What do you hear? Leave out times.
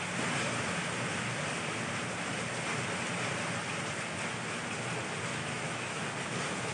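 Rain falling steadily: an even, unbroken hiss of heavy rain.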